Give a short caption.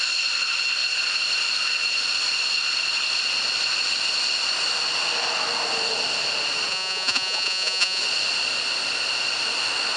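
Twin Pratt & Whitney F100 turbofan engines of McDonnell Douglas F-15C Eagle fighters running at taxi power: a steady, piercing whine made of several high tones.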